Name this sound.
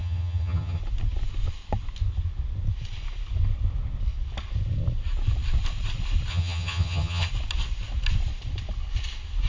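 hand saw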